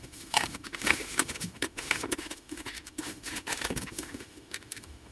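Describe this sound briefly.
Reflective bubble-foil insulation sheet crinkling and rustling as it is handled and pressed against a window.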